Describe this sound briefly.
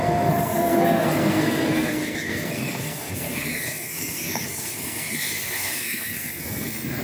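Electric passenger train passing close by, its wheels rumbling and clicking over the rails.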